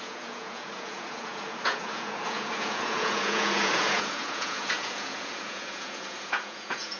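Steady hissing background noise that swells louder for about a second and a half near the middle, with a few sharp clicks.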